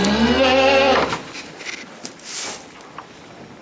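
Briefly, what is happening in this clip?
Charolais cow mooing.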